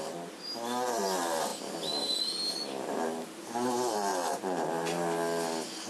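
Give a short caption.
German Shorthaired Pointer puppy snoring loudly in deep sleep.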